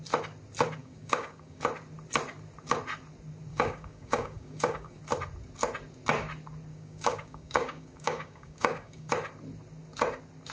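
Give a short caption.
Chef's knife chopping long green beans into small pieces on a plastic cutting board.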